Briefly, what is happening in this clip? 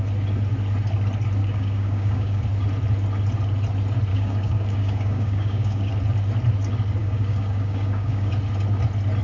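Bosch front-loading washing machine on a 90 °C drum-cleaning wash, its drum tumbling foamy water that sloshes over a steady motor hum.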